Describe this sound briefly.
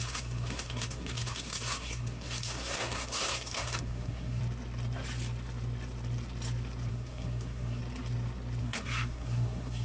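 Sliced vegetables sizzling in a hot frying pan as they are stirred with a metal spoon.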